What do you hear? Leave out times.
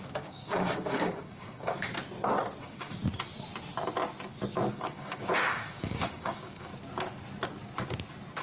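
Handling of a CRT television's main circuit board and plastic chassis: irregular clicks, knocks and rattles as the board and its wiring are moved.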